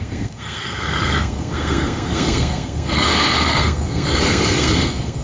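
A person's breathing close to the microphone, faint, about five breaths roughly a second apart.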